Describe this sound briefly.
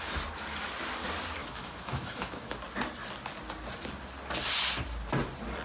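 Hands rubbing, folding and pressing a large sheet of layered samsa dough on a floured wooden table.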